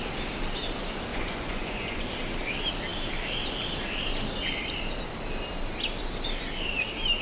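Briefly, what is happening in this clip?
Several forest birds of Kauai's Alakai Swamp singing over a steady rush of wind in the trees.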